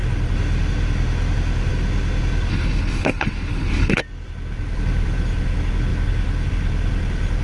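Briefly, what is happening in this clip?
Single-engine light aircraft's piston engine and propeller droning steadily inside the cabin in flight.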